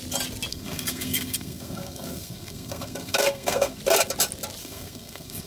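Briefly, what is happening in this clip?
Sheet-metal tent wood stove being assembled.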